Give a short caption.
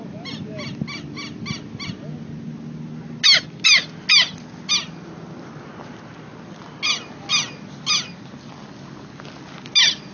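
Southern lapwings calling in alarm, loud strident notes in bursts. A quick run of fainter notes comes first.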